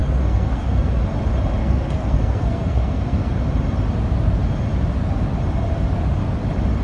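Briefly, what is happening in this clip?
Steady traffic rumble and hum of a city street, with no sudden events.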